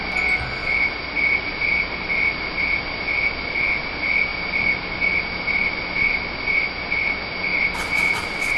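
Crickets chirping steadily, about two chirps a second, as a night-time background. Faint short clicks join near the end.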